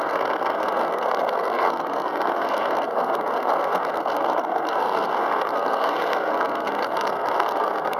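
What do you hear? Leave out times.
Steady rushing noise of wind and choppy water around a kayak on open water, with no pause or change.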